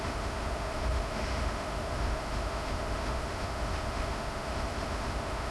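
Steady low hum and hiss with a constant thin tone: the background noise of a computer microphone recording with no one speaking. Faint scattered ticks sound through it.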